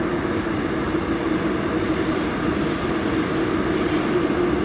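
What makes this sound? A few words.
subway train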